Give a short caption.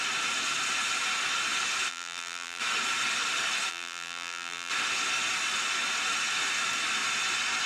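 Steady, loud hiss of steam from the BR Standard Class 8 Pacific No. 71000 'Duke of Gloucester'.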